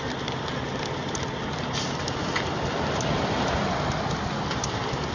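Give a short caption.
Logs burning on a logging truck's trailer, crackling and popping steadily over a low engine hum.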